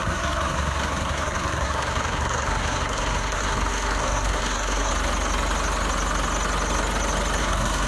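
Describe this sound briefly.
New Holland TS100 tractor's diesel engine idling steadily, growing a little louder in the later part.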